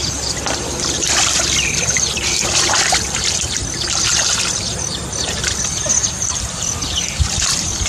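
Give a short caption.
Hands and legs sloshing and squelching through shallow muddy water while groping in the mud for fish, with small irregular splashes and trickles.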